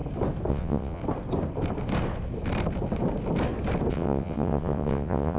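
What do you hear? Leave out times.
Wind rumbling on the microphone of a moving bicycle, with a steady run of knocks and rattles as the tyres roll over the wooden planks of a bridge deck.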